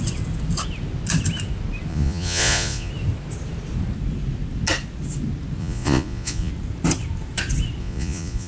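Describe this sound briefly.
Small screwdriver working the screws of a rusty metal toy Colt 1911 pistol as it is taken apart: faint scattered clicks and metal taps.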